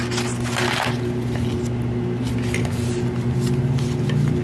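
Paper planner pages being turned and handled in a ring binder, with two brief crisp rustles about a second in, over a steady low hum.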